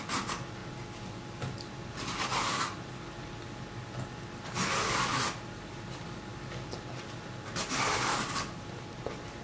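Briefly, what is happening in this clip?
Vegetable peeler shaving thin strips off a peeled courgette.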